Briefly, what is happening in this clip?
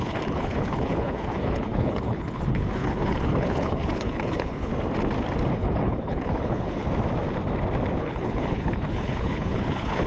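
Wind rushing over the microphone of a camera on a mountain bike descending a rough downhill trail, with the steady rumble of the tyres and frame over dirt and rock and a few light knocks.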